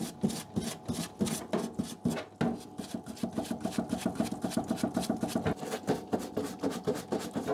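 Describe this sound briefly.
Brush scrubbing the threaded steel main screw of a Record No. 25 bench vise in a parts washer, in quick back-and-forth strokes over a steady hum from the washer's pump feeding solvent through the brush.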